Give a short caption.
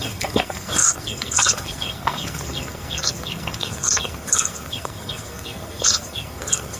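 Eurasian tree sparrows chirping at the nest.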